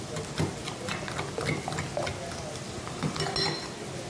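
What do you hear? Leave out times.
Spoon stirring beaten eggs and shredded cheddar in a glass mixing bowl, scraping and clicking.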